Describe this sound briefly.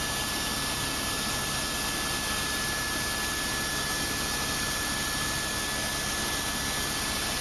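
Helicopter turbine engine and rotors running steadily in flight, heard from inside the cabin: a constant whine over a dense, even rush of engine and rotor noise.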